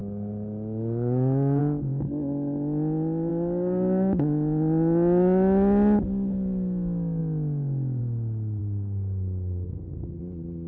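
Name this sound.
motorcycle engine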